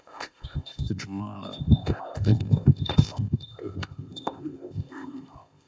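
Light metallic clinking and jingling, with brief ringing tones. Low rumbling and thumping runs through the middle of the stretch.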